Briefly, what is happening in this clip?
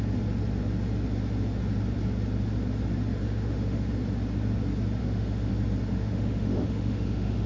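A steady low mechanical hum with an even rumble under it, unchanging, with a couple of faint short sounds over it.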